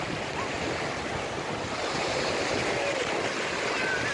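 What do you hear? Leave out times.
Small waves lapping and washing up the sand at the water's edge, a steady surf wash.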